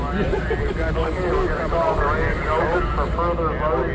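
Voices talking throughout, over a steady low rumble.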